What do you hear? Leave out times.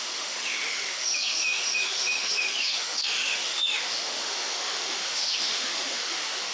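Small birds chirping and twittering over a steady background hiss.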